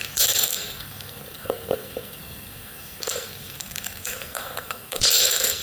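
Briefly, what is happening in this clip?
Coins clinking as they are dropped one at a time into a small piggy bank and knocked about on a wooden table: several sharp, briefly ringing clinks spread irregularly, with lighter clicks and rattles between.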